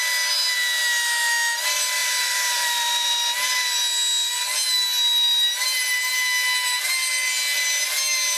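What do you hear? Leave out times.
Electric woodworking power tool running at high speed and cutting wood, a steady high whine with a rasping edge.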